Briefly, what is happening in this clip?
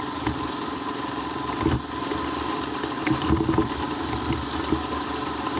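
Royal Enfield Himalayan's single-cylinder engine running steadily while riding a rough dirt road, with frequent knocks and rattles as the bike jolts over the stony surface.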